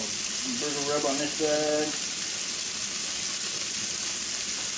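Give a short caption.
Half-pound ground-beef burger patty frying in lard on an electric griddle: a steady, loud sizzle, broken now and then by a few light clicks.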